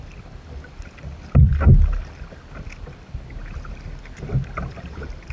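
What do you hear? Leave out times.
Water splashing and lapping at a moving kayak's hull from paddle strokes, in short irregular splashes.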